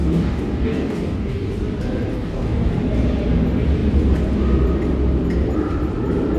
U Moritzplatz, Berlin, Germany - Moritzplatz underground mezzanine
A concrete cavern with tiled pillars that is both a subway for crossing the road and an entrance to the U-Bahn. There are not so many people for rush hour, maybe because of the Covid lockdown-light that currently rules Berlin. Suddenly two girls burst out laughing. They've been hiding from someone and jump out when he passes. I have been here often. It is one of the most inhospitable U-bahn stations in the city. But strangely compelling too.
Deutschland